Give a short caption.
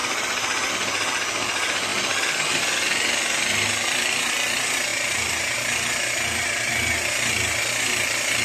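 Electric rotary polisher running steadily with its buffing pad pressed against a fiberglass hull, buffing out oxidized gelcoat. A continuous motor whine that wavers slightly as the pad is moved across the surface.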